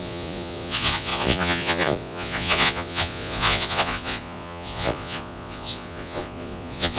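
Dry wooden sticks and branches clacking and snapping as they are handled: an irregular run of sharp cracks and knocks, thickest in the first half, then a few single knocks.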